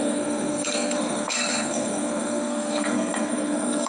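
Metal spoon clinking against a stainless steel bowl and stock pot as garlic and diced onion are spooned into the pot: about four sharp clinks, the loudest about one and a half seconds in, over a steady hum.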